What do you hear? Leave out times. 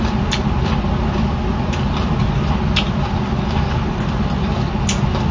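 Mouth sounds of someone eating mango: wet clicks and smacks of chewing, scattered irregularly, over a steady low rumble.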